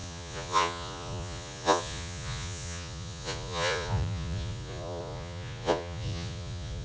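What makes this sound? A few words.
frying food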